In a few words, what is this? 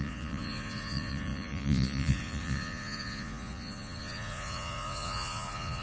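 wheel loader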